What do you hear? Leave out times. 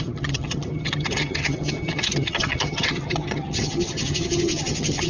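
Teazen kombucha powder stick sachet crinkled and tapped between the fingertips.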